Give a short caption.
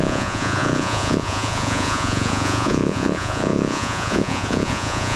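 Yamaha WR450F's single-cylinder four-stroke engine running under load, its revs rising and falling, with scattered knocks and clatter from the bike working over rough ground.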